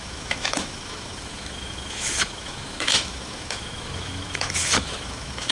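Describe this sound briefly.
Pokémon trading cards handled in the hand.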